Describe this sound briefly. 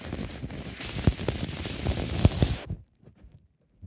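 Handling noise on the camera's microphone.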